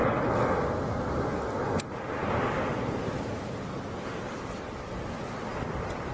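Steady rumbling roar of an erupting volcano, the Cumbre Vieja on La Palma, with a sharp click about one and a half seconds in.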